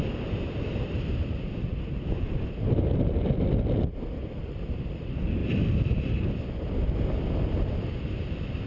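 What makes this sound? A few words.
wind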